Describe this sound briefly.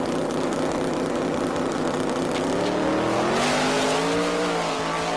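Drag-racing pickup truck engines running hard on the strip.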